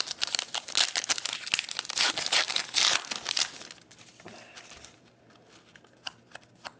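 A trading-card pack wrapper being torn open and crinkled, a loud crackling rustle for about four seconds. It then gives way to softer scattered ticks as the stack of cards is pulled out and handled.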